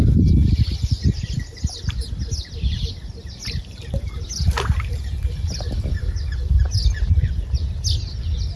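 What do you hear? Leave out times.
Open-air river ambience.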